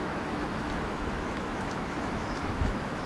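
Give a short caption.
City road traffic.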